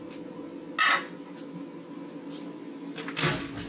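Loading a convection microwave oven: a knock about a second in as the metal pan goes in, then the oven door pushed shut near the end, over a faint steady hum.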